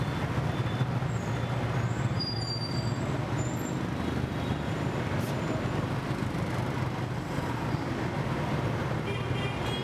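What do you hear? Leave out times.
Busy street traffic of motorbikes and cars.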